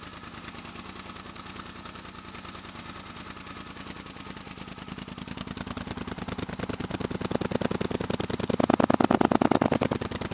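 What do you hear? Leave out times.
Polaris Sportsman 850 XP's twin-cylinder engine idling through a custom aftermarket exhaust, heard close to the muffler outlet.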